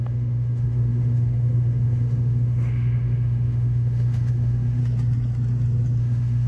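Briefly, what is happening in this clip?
Model train running on its track: a diesel locomotive pulling a hopper car, giving a steady low hum with a few faint clicks.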